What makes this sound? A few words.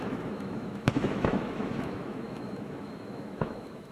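fireworks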